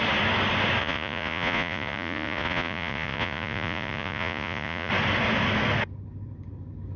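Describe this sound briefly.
Steady low hum of a car engine idling, heard from inside the car's cabin.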